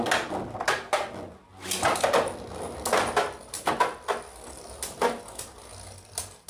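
Two Beyblade Burst spinning tops, Spriggan Requiem and Judgment Joker, battling in a plastic stadium. About a dozen sharp, irregular clacks sound as they collide with each other and strike the stadium wall, over the faint whir of their spinning.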